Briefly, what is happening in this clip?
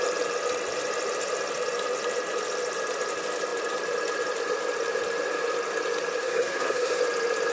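Maxwell Hemmens Max 11 model steam engine and its boiler running steadily on low pressure, about 30 psi, with the boiler quite loud: a continuous sound with several held tones.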